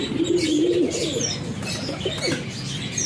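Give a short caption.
Pigeons cooing in two spells of low, wavering calls.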